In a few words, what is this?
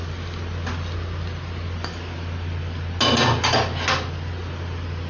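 dishes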